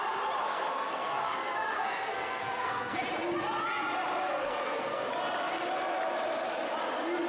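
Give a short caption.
A futsal ball being kicked and bouncing on a wooden gym floor, mixed with many voices shouting from the players and spectators and echoing through a large indoor hall.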